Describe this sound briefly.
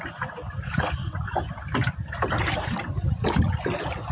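Water sloshing and slapping irregularly against the hull of a small wooden boat at sea, over a steady low rumble.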